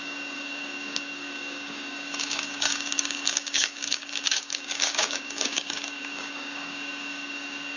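Foil wrapper of an SPX hockey card pack crinkling and tearing as it is ripped open, a dense run of sharp crackles from about two to five and a half seconds in, over a steady electrical hum.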